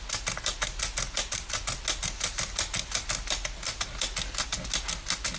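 A rapid, somewhat irregular run of faint light clicks, about seven a second, like typing.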